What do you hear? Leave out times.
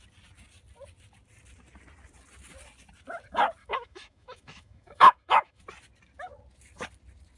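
Small puppies yapping.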